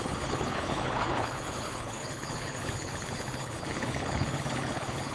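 Motorbike engine running steadily while riding in traffic, heard from on the bike as a fast, even chugging pulse.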